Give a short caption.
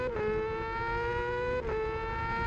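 Honda CBR600RR's 599 cc inline-four engine at racing revs, heard onboard.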